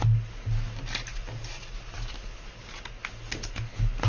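Hockey trading cards being flicked and sorted by hand, a few scattered light card slaps and rustles, over a faint steady low hum.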